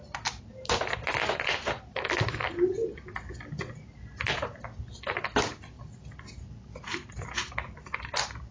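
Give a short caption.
Irregular small clicks, knocks and scrapes of plastic and metal parts as an air compressor pressure switch is handled and fitted back together, with a screwdriver set to its screws, while the housing is struggled into line over its gasket.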